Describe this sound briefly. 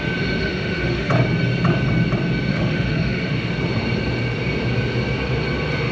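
Canal lock gate machinery running as the lower lock gates swing open.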